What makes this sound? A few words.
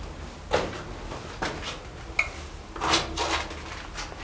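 footsteps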